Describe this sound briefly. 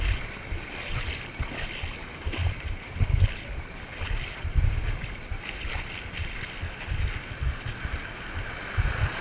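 Shallow surf washing and sloshing around people wading, with wind buffeting the microphone in low thumps.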